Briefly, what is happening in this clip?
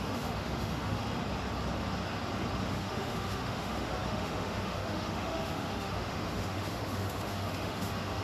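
Ford F-150's engine idling steadily while it warms up to full operating temperature after an automatic transmission oil and filter change, a low even hum in a reverberant workshop. A few short sharp clacks stand out.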